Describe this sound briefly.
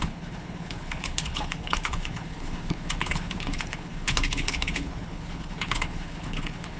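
Typing on a computer keyboard: runs of quick keystrokes broken by short pauses, over a low steady hum.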